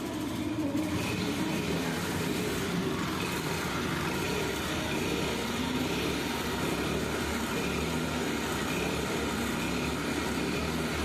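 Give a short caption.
Hero scooter's single-cylinder four-stroke engine running just after an electric self-start, heard close to the exhaust. It runs steadily, and the seller calls it a sweet sound.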